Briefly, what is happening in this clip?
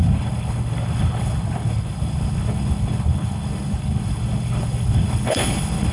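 A golf club striking a ball off the turf in a full swing.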